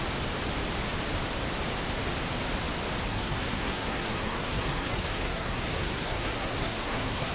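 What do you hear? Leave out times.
Steady, even hiss spread across all pitches, unchanging throughout: the recording's own noise floor, with nothing else heard over it.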